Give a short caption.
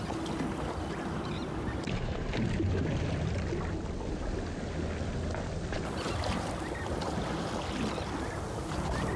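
Water lapping and trickling against the hull of a small boat on a calm sea, with a few faint knocks.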